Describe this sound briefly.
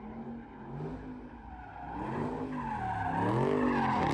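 A car doing donuts.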